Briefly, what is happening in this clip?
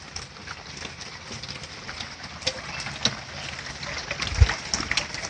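Steady rain falling on floodwater and nearby surfaces, a continuous hiss dotted with many sharp drop ticks.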